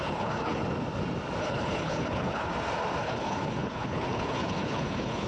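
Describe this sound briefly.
Airbus A321-200 jet engines running at low power as the airliner taxis past: a steady jet rush with a faint high whine.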